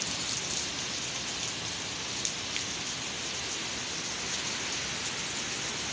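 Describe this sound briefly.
Typhoon wind and heavy rain, a steady rushing noise.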